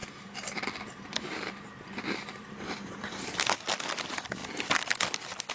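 Crinkling of a plastic potato chip bag being handled, mixed with the crunching of a kettle-cooked potato chip being chewed, as a dense run of irregular crackles.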